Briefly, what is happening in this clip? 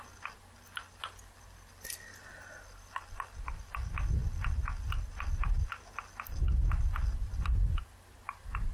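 Close-miked ASMR mouth sounds.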